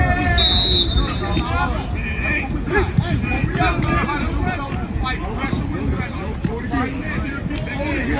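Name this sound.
crowd chatter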